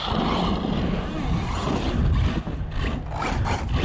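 Arrma Mojave and Talion brushless electric RC trucks driving over a dirt track, their tyres scrabbling through loose dirt, with a low rumble of wind on the microphone.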